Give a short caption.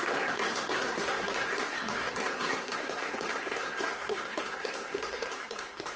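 Audience applauding.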